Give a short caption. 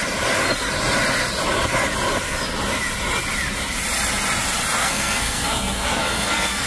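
Small birds chirping over a quiet outdoor background.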